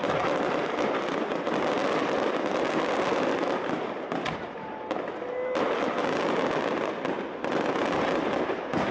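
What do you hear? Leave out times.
Fireworks display: a dense, continuous barrage of aerial shell bursts and crackling.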